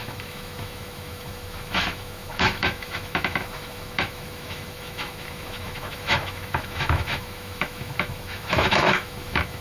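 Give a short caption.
A kitchen knife sawing through sesame burger buns on a plate: scattered short rasps and light knocks.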